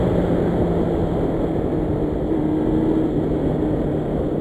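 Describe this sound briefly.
Yamaha FZR1000 motorcycle's inline-four engine running at cruising speed over a steady rush of wind noise.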